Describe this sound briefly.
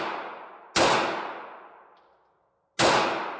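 Sig Sauer P938 subcompact pistol firing 9mm rounds, each shot ringing out with a long echo. Five shots come in quick succession.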